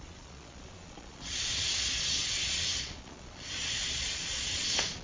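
Two long, hissing draws of breath, each about a second and a half, from someone smoking hemp resin over a lighter flame. There is a faint click near the end of the second draw.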